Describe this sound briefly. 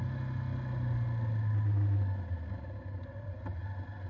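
Bajaj Avenger motorcycle's single-cylinder four-stroke engine running steadily under way.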